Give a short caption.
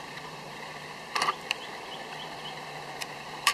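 A faint, steady chorus of insects chirping at dusk, broken by a handful of sharp clicks or snaps.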